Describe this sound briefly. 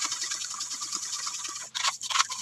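Metal spoon stirring coarse rock salt into water in a plastic bowl, a steady scraping swish of undissolved salt grains.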